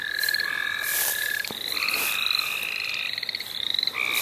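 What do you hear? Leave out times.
A loud spring night chorus of frogs and toads: a long steady trill that breaks off and starts again, over a fast row of short rising peeps and scattered short trills.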